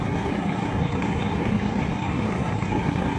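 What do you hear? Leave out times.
Detroit Diesel Series 60 engine of a 2003 MCI D4500 coach bus running steadily, heard from on board the bus, with no revving up or down.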